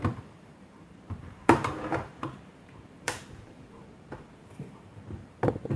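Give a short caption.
Plastic retaining clips of an HP G72 laptop's top cover snapping loose as it is pried off the base with a plastic card. Irregular clicks and snaps.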